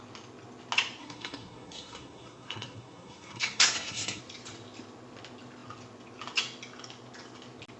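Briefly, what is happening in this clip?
Hard sugar-candy shell on candy-coated strawberries cracking and crunching as they are bitten and chewed.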